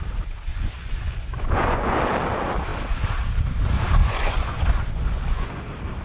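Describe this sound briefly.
Wind buffeting the microphone with a steady low rumble.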